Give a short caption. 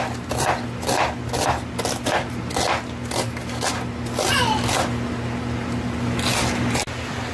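Chef's knife chopping onion on a plastic cutting board.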